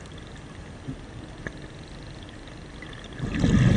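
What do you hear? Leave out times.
Scuba diver breathing through a regulator underwater.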